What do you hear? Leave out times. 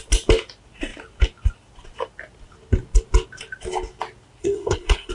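Aluminium tube cake pan being tilted, turned and knocked on the tabletop to spread flour over its greased inside.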